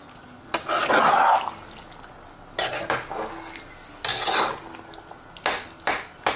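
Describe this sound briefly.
Slotted metal spatula stirring beef mince and tomato sauce in a stone-coated pot: quick taps and clicks of metal against the pot, and now and then a longer wet scraping swish through the sauce.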